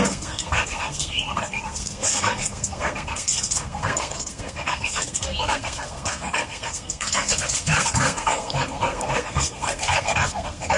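Dog panting hard in quick, rapid breaths while playing, with a couple of louder knocks, one just after the start and one about seven and a half seconds in.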